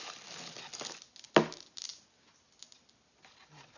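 Pieces of jewelry clinking and rattling together as they are handled and sorted. There is a rustle in the first second, then a few sharp clacks, the loudest about one and a half seconds in, and a few faint clicks after it.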